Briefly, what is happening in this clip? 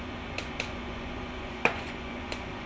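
Light, scattered clicks of a metal spoon against a small plastic cup as thick ice cream is scooped into it.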